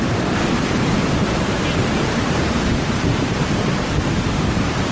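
Steady, even rushing noise across the whole range, heavy in the low end, typical of wind and surf at a beachfront.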